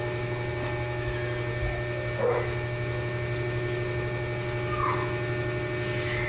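Steady low electrical hum with a few faint steady tones above it, and one brief short sound about two and a half seconds in.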